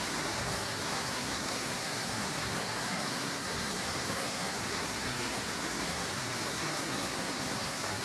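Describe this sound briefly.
A tall mountain waterfall rushing down rocky cascades: a steady, loud noise of falling water.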